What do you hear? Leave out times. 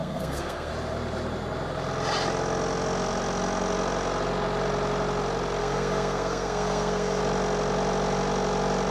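Car engine running just after a cold start in deep frost.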